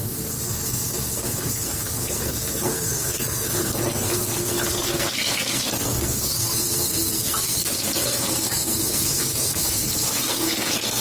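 Kitchen faucet running into a stainless steel sink while a wet microfiber cloth is rinsed under the stream to flush out dish soap. The water hisses steadily, with louder splashing about halfway through and again near the end as the cloth is worked under the tap.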